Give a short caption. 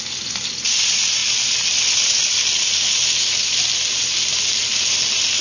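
Okra and sliced onions sizzling steadily as they fry in oil in a wok, turned now and then with a spatula, frying until their sliminess cooks off.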